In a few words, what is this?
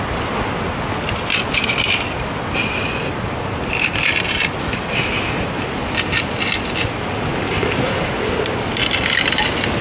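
wood splitting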